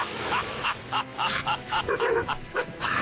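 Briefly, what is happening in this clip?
A dog barking several times in short, scattered barks, alarm barks at a stuffed toy tiger.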